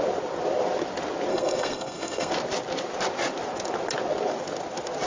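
Light clicks and knocks of softwood frame pieces being handled and pushed together on a workbench, with two sharper knocks, one about two and a half seconds in and one about four seconds in.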